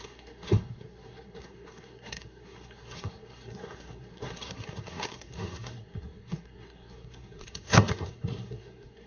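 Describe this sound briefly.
Irregular knocks, clicks and light clatter of things being handled.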